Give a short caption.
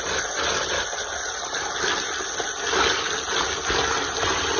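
Water running from a tap and trickling as someone washes by hand.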